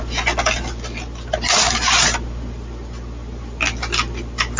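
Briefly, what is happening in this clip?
Pokémon trading-card box being unwrapped and opened by hand: crinkling plastic wrap and cardboard rustles in short crackling bursts.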